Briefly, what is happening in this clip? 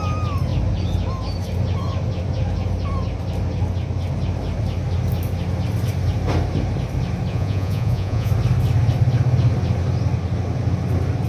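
Kittens mewing.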